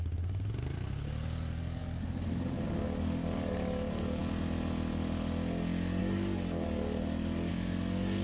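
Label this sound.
ATV engine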